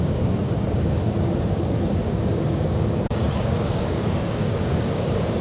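Steady low rumbling outdoor ambience noise that cuts out for an instant just past halfway; a few faint high chirps come in over it in the second half.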